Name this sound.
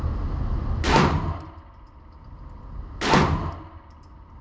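pistol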